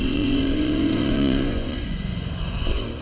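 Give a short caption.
2019 Kawasaki KX250's four-stroke single-cylinder engine, heard from on board, revving up hard and backing off again and again as it is ridden around a motocross track, its pitch climbing with each throttle opening.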